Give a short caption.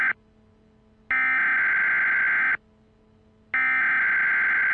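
Emergency Alert System tones.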